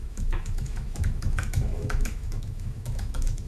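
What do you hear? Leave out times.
Typing on a computer keyboard: a quick, irregular run of key clicks as a long command is keyed in.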